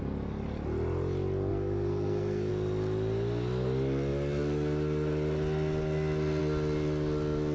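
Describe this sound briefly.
Icebear Maddog Ruckus-clone scooter's 50cc GY6 four-stroke engine pulling away from a stop.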